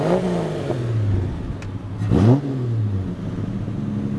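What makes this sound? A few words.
car engine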